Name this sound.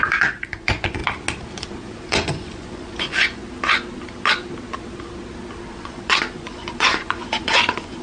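tap water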